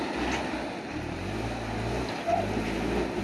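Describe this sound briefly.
Backhoe loader's diesel engine running under load as its front bucket pushes and spreads gravelly subbase material, the low engine note rising and falling with the load, with a few knocks of stone and steel.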